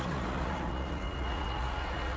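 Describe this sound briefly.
Tractor engine running steadily, driving a mounted field sprayer's pump, which is being run on plain water as a leak test.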